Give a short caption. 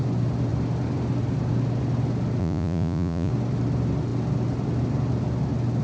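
Fan noise: a steady low hum with an even rush of air, unchanging throughout.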